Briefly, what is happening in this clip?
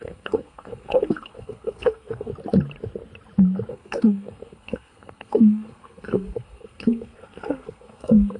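Underwater sound picked up by an action camera in its waterproof housing.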